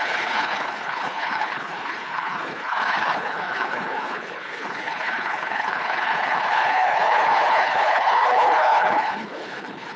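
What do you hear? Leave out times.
Eurocopter AS365 Dauphin helicopter running on the ground with its main rotor turning, its twin turbines giving a steady whine over a continuous rush.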